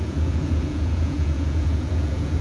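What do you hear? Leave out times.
Steady low rumble of road and engine noise inside the cabin of a car driving at highway speed.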